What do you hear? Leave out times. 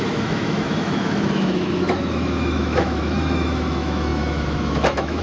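Cat PD9000 forklift's diesel engine running steadily while the mast is worked and the truck drives, with a few sharp clanks along the way.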